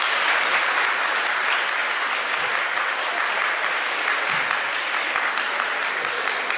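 A large seated audience applauding, many hands clapping together, tapering off slightly toward the end.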